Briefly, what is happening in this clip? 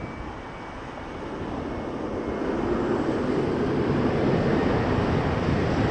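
Boeing 737 jet airliner's two engines at takeoff thrust on the takeoff roll.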